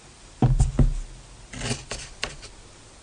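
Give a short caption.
Hands rummaging through felt scraps in a wicker basket: soft handling noise with scattered knocks and thumps.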